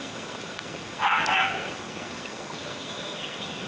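A single short, harsh, bark-like animal call, about half a second long, a little over a second in, with a faint click just before it.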